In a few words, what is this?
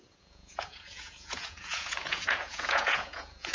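paper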